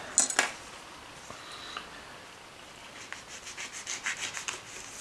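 Chef's knife cutting through a fresh Capsicum chinense chili pepper on a paper towel: two light clicks under half a second in, then a run of quick, faint scratchy strokes for about two seconds as the blade saws through the pepper.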